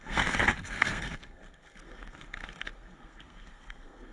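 Rustling and crackling of leaves, twigs and clothing for about a second near the start, then faint scattered crackles.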